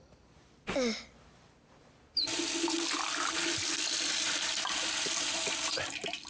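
Bathroom sink tap turned on about two seconds in, water running loudly into the basin and into a cup held under it, with a couple of small clinks, then shut off near the end. Before it, about half a second in, comes one short falling whistle-like tone.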